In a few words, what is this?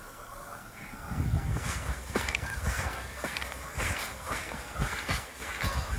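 waterfowl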